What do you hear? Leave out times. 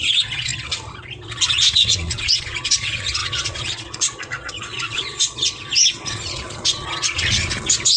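A small flock of budgerigars chattering, warbling and chirping without a break.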